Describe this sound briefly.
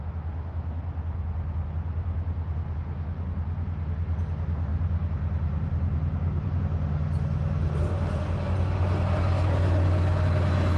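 Class 68 diesel locomotive approaching and passing with its passenger coaches.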